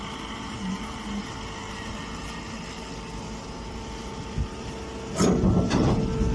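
Rice straw baler's motor running with a steady hum. About five seconds in, loud irregular clattering and rustling starts and goes on.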